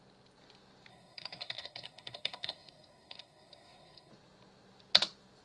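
Computer keyboard typing: a quick run of keystrokes from about one and a half to nearly three seconds in, a few scattered taps, then one much louder single key press about five seconds in, the Enter key sending a typed chat command.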